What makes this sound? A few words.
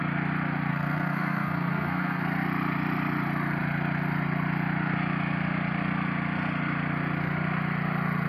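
power weeder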